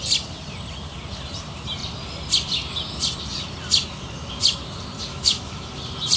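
Birds singing: one bird repeating a short, sharp chirp, a few times at first and then about once every three-quarters of a second, over fainter twittering from other birds.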